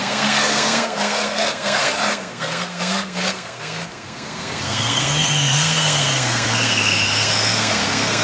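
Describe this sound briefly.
Off-road 4x4 engines revving hard under load in deep mud, the pitch rising and falling again and again as the drivers work the throttle.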